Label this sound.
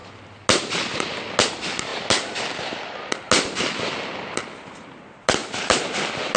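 firework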